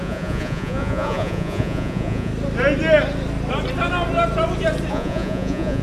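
Scattered voices of a crowd of rescuers, the loudest calls a little past the middle, over the steady low hum of an idling vehicle engine.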